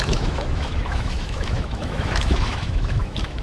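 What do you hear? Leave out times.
Wind buffeting the microphone on a small outrigger boat at sea, with a rough low rumble and irregular knocks and splashes of choppy water against the hull.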